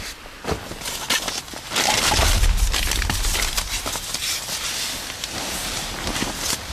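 Rustling and crinkling of outdoor gear being handled, with scattered clicks. From about two seconds in, wind buffets the microphone with a deep rumble.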